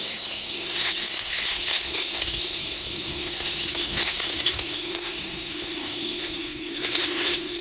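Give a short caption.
Aluminium foil crinkling and crumpling as it is wrapped and pressed by hand around a squash plant's stem.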